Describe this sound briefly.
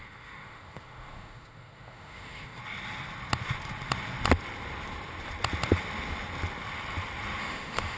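Snowboard sliding through powder snow: a steady hiss of the board on snow.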